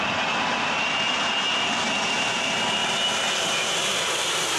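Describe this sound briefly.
Emirates Airbus A380-861's four Engine Alliance GP7200 turbofans passing low overhead on landing approach.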